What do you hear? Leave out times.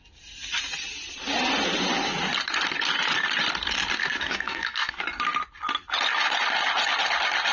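Hard plastic toy play-food pieces clattering and rattling against each other as hands stir through a box of them, a dense run of small clicks and scrapes.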